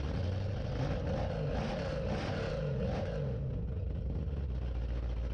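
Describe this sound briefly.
Built 1975 Chevy 400 small-block V8 with a 3/4 race cam, running through Black Widow Venom 250 mufflers: it fires up and runs loud and steady.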